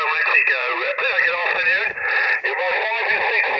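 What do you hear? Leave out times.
Another amateur station's voice coming through a small HF transceiver's speaker on 40 m sideband: thin, narrow-sounding speech over a steady hiss of band noise.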